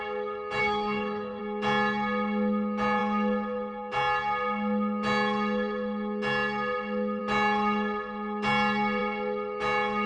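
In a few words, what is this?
church bell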